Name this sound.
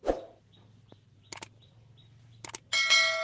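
chirping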